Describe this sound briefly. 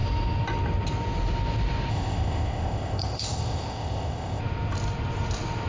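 Metal hand tools clinking against the scooter's folding mechanism.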